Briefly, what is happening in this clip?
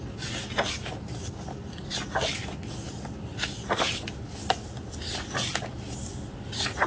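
Glossy photobook pages being turned one after another.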